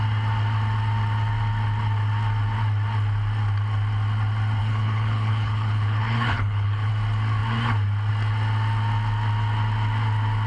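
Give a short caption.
Short-course off-road kart's engine idling steadily, heard close up from inside the cockpit.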